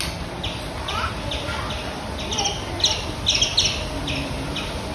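A bird chirping faintly, short high chirps repeating two or three times a second, with a soft thump near the end.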